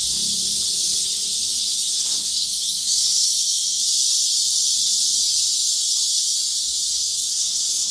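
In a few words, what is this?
cicadas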